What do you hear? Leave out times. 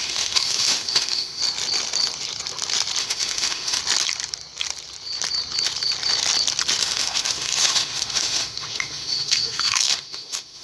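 Plastic bag of krupuk crackers crinkling, and crackers being bitten and chewed with a crunch.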